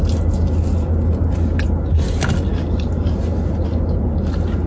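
A person biting and chewing a mouthful of fried food, with scattered small crunchy clicks and a couple of sharper ticks about two seconds in. A steady low hum runs underneath.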